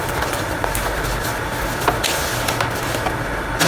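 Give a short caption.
Leather being shifted and handled.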